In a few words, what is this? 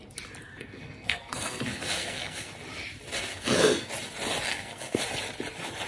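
paper wrapper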